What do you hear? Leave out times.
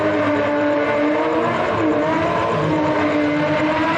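Drag race car engine held at high revs with its pitch wavering slightly.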